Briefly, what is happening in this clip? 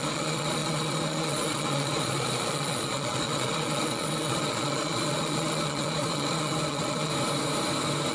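Gas canister backpacking stove burner running at full flame under a titanium pot of water, a steady hiss with a low hum underneath; the water is heating toward the boil.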